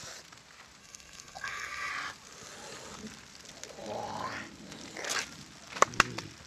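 Banana leaves being handled: rustling and crinkling in short bursts, with two or three sharp clicks about five and a half seconds in.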